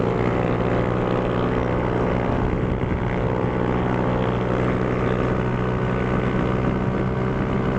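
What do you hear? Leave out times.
Honda CG Fan 150's single-cylinder four-stroke engine, fitted with a Torbal Racing aftermarket exhaust, running steadily under way.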